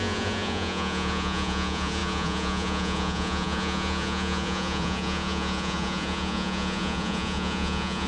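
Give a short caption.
Power ice auger's small engine running at steady high revs as it drills through the ice.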